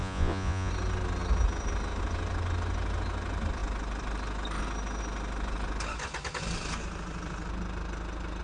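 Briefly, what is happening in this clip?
Heavy truck engine sound, running steadily.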